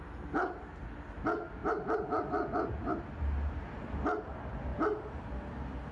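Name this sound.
dog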